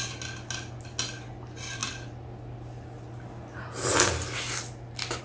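A spoon clinking and scraping faintly against a ceramic bowl as a steamed potato is dipped in butter sauce. About three and a half seconds in comes a louder wet bite and chewing as the potato is eaten.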